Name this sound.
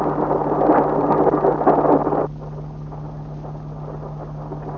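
rumble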